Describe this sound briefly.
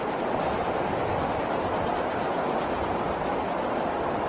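Steady rush of flowing river water, with a light, rapid rustle of dried herbs crumbled between fingers over a pot of soup.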